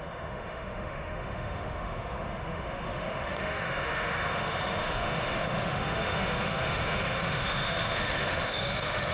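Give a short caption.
A Boeing 747's four jet engines passing low overhead on approach.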